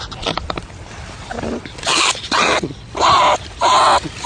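A few faint clicks, then from about two seconds in a run of harsh, loud animal calls, about one every 0.6 s.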